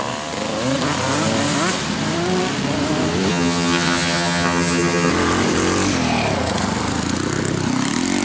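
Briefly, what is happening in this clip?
Several twin-shock motocross motorcycles racing past one after another, their engines revving up and down repeatedly as they accelerate and shift.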